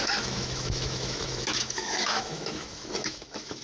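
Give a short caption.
Metal spoon stirring cubes of mutton liver and tomato in a metal pot, scraping against the pot in a series of separate strokes while the wet contents sizzle.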